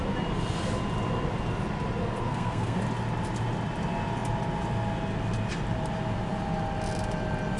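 JR 223 series 2000 electric train running, heard from just behind the cab: a steady rumble of wheels on rail with a thin motor whine that falls slightly in pitch, and a few short clacks over rail joints and points.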